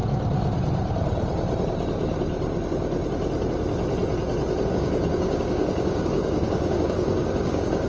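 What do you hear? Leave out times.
Ford Model A four-cylinder flathead engine heard from inside the cabin while the car drives along, with road noise.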